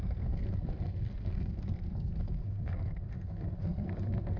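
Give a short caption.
A bicycle rolling over a bumpy dirt track, heard through a GoPro action camera mounted on the bike: a steady low rumble with many small knocks and rattles from the bumps.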